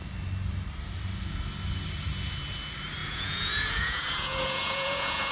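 Twin 80 mm electric ducted fans of a Freewing A-10 RC jet spooling up for takeoff: a whine starts about two and a half seconds in, rises in pitch and grows loud, then holds steady at high power near the end.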